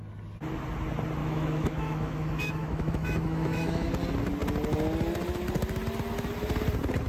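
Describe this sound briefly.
Car engine on a hard highway pull: a steady drone.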